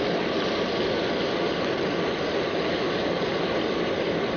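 Hot oil in a large iron kadhai sizzling steadily as besan sev dough is rubbed through a perforated ladle and the strands fry.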